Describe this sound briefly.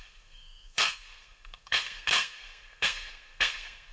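Gunshots from a competitor shooting a match stage.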